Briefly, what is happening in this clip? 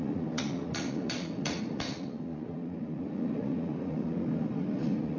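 Hand hammer striking a small steel buckle piece on an anvil.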